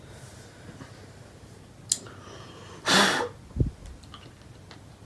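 A quiet room pause broken by a person's short, sharp breath about three seconds in, with a small click just before it and a brief low thump just after.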